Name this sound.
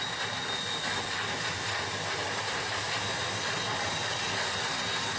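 hiss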